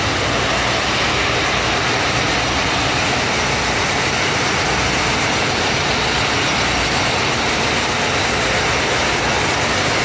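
PR22 diesel locomotive standing at the platform with its engine running: a loud, steady rumble and hiss that holds unchanged throughout.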